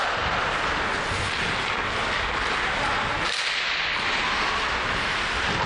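Ice hockey play heard from the stands: a steady hiss of rink noise with a sharp crack about three seconds in, the kind a stick or puck makes.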